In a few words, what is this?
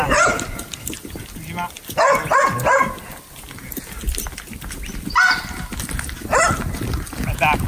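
dog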